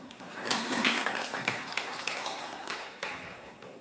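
Audience clapping: a short burst of scattered applause that starts about half a second in and dies away near the end.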